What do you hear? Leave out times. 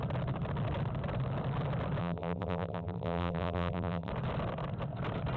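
Wind rushing over a mountain bike camera's microphone, with jolting rattle from the rough trail, during a downhill run.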